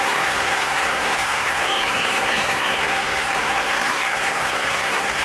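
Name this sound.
audience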